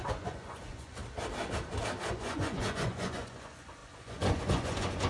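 Hands handling the dryer's sheet-metal panel and wire harness: scraping and rubbing with scattered clicks and knocks, and a louder cluster of knocks and scrapes about four and a half seconds in.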